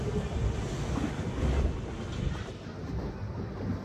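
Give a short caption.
Mack log flume boat floating along the water trough: water rushing and lapping around the boat, with wind buffeting the microphone and a few dull thumps.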